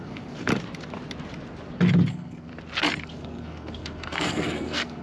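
Knocks and clunks of a 9.8 hp outboard motor being manhandled off its mounting bracket on a sailboat's transom. The loudest is one heavy thud about one and a half seconds in, followed by more knocks, a short scraping noise about four and a half seconds in and a sharp click at the end.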